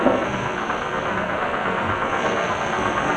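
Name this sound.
engine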